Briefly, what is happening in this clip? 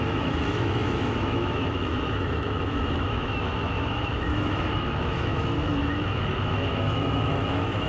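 Dirt track race car's V8 engine running steadily at speed, heard through an in-car camera in the cockpit, with engine and wind noise filling the sound.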